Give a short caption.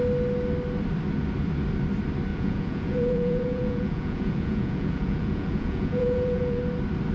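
Jet airliner's engines running, heard from inside the cabin as the plane starts accelerating for takeoff: a steady, loud rumble.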